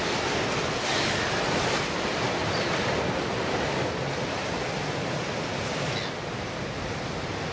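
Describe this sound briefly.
Ocean surf breaking and washing over a rocky shoreline, a steady rush of waves and foam.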